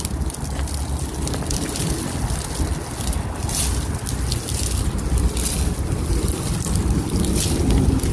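Wind rumbling steadily on the microphone, with scattered sharp ticks and crackles of ice coating on pine needles as the icy branches are grabbed and shaken.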